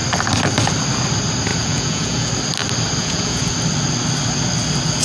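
Steady high-pitched chirring of insects in the forest, with a quick cluster of sharp clicks about half a second in and another sharp click near three seconds.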